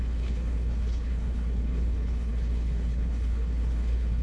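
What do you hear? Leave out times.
Steady low hum throughout, with a few soft paper rustles as a picture book's pages are turned.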